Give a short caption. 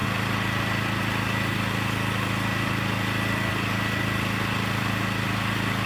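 Small gasoline engine mounted on a portable truck scale's gooseneck, running steadily.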